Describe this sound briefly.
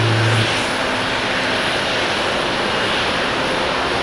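Jet airliner engines running through landings on a wet runway: a steady, unbroken rush of noise.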